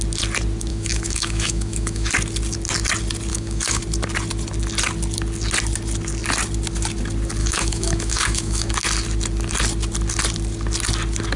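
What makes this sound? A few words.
slime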